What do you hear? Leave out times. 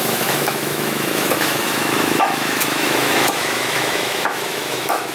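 Heavy fish knife striking a wooden chopping block as fish is cut into fillets.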